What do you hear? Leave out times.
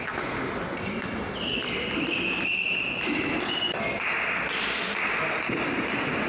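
Table tennis rallies: a celluloid-type ball clicking off rubber-covered bats and the table in quick strings of strokes, with short high squeaks and voices around a large hall.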